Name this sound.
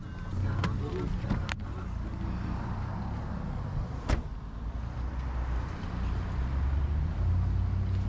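street noise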